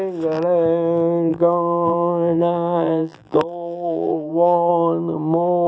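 A man singing a wordless "na na na" chant-style tune in long, held notes. There is a sharp knock about halfway through.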